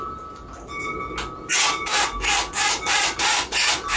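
Repeated rasping strokes from hand work on a dirt bike, about three a second, starting about one and a half seconds in and growing louder toward the end.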